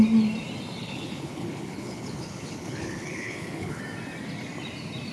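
A sustained, evenly pitched hummed drone note fades out about half a second in. What is left is faint outdoor ambience with a few soft, scattered bird chirps.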